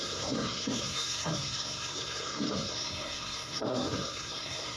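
Onion-tomato masala sizzling in a non-stick kadai on a gas stove, a steady hiss, while a wooden spatula scrapes through it in several short strokes. About three and a half seconds in comes one sharper knock of the spatula against the pan, the loudest sound.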